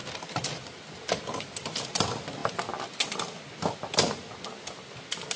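Irregular clicks and light knocks, a dozen or more in quick uneven succession, with a louder knock about four seconds in.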